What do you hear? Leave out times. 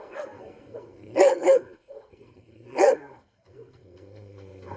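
Dog barking.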